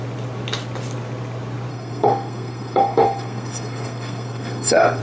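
A metal spoon clinking lightly against a bowl and a slow cooker's stoneware pot a few times, some clinks leaving a short ringing tone, as crumb topping is spooned onto the apples. A louder knock or scrape comes about four and a half seconds in.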